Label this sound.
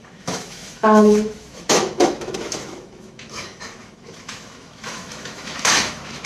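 wrapping paper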